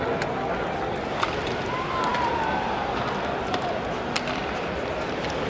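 Ice hockey arena crowd noise after a goal: a steady din of many voices, with a few sharp knocks through it.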